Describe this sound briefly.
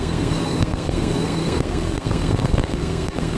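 Steady drone of a Piper Cherokee's piston engine and propeller heard inside the cabin in flight, with a low hum under it. About a dozen sharp clicks crackle irregularly through the drone.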